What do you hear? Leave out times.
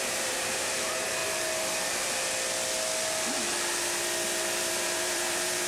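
Pressure washer running steadily, its motor and pump giving a constant whine under the hiss of the water jet spraying a painted wall.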